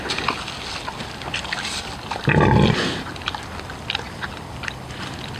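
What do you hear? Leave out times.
Tamworth pig rooting and feeding in frost-covered soil.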